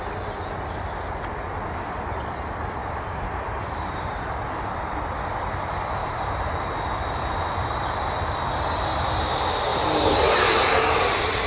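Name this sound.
RC jet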